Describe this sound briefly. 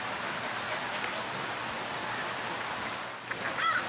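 Mallard ducks quacking.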